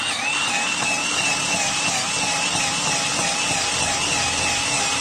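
Cordless battery drill with a small bit running steadily under load as it bores into a hard jackfruit tree root: a continuous motor whine that wavers slightly in pitch.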